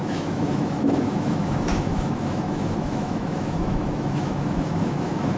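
Whiteboard being wiped clean with a duster: faint repeated rubbing strokes, with a single knock about half a second in.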